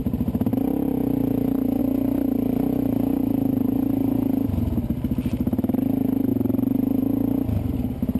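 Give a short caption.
Dirt bike engine running hard along a trail, its revs rising and falling with the throttle, close up from the rider's helmet.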